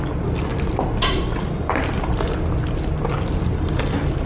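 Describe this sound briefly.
A wooden spoon stirs a thick mayonnaise potato salad with sweetcorn in a plastic mixing bowl, making wet squishing and scraping sounds with occasional light knocks against the bowl.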